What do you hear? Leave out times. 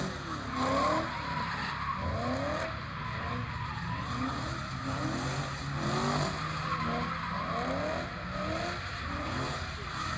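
Ford BA Falcon XR8's 5.4-litre V8, breathing through 4-into-1 extractors and a twin exhaust, revving up and down over and over as the manual car drifts in first gear.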